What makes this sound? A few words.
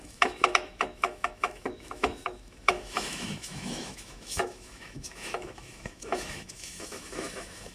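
ratchet wrench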